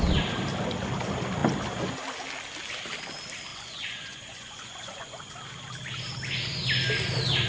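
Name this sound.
outboard motor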